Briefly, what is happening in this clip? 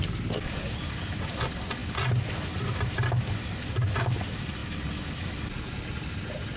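Chisel working a hardwood block: about a dozen sharp, irregularly spaced knocks and taps on the wood over a steady background hiss.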